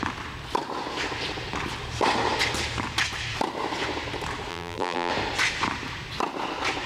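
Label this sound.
tennis ball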